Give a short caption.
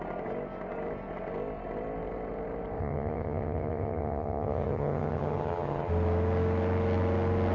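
Paramotor engine running at lower throttle.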